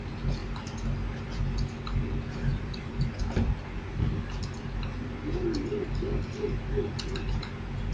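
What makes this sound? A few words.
keyboard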